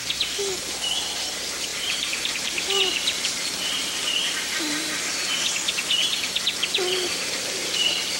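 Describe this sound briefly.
Evening forest ambience of insects.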